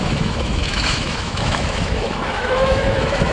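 Wind buffeting the microphone over the rumble of bike tyres rolling on the trail during an e-mountain-bike ride. About two and a half seconds in, a steady whine comes in from the e-bike's motor.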